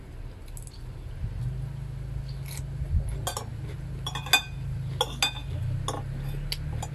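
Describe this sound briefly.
Metal spoon and fork clinking on a ceramic plate during a meal.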